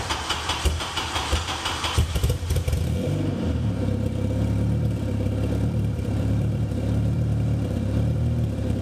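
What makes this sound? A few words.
car exhaust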